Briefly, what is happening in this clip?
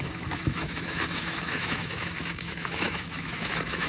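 Plastic bubble wrap crinkling and rustling as hands handle and pull a wrapped gauge from a cardboard box, with a few sharp clicks.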